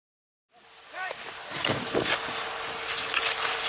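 Dead silence for under a second, then a steady outdoor hiss with a faint steady hum, broken by several sharp clicks.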